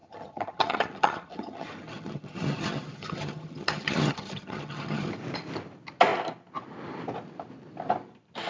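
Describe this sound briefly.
Light clicks and knocks of parts being handled on a plastic bumper.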